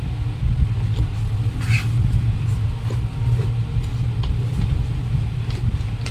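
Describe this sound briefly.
Steady low rumble with a few faint clicks scattered through it.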